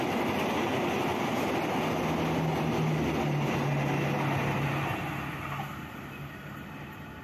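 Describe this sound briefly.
Diesel-electric locomotive hauling a passenger train through a station.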